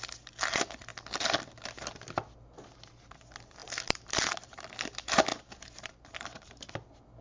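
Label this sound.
card pack wrapper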